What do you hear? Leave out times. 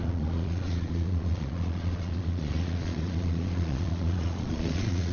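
Double-stack intermodal freight train passing close by: a steady low rumble of steel wheels on rail, with irregular clacks and rattles as the container well cars roll past.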